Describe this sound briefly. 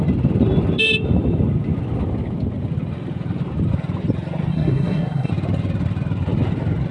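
Motorcycle riding along, its engine running under steady wind and road noise.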